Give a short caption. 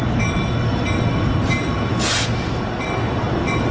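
CN freight train rolling steadily past, its railcars making a continuous rumble as they cross a river bridge, with a faint high ringing that pulses in an even rhythm.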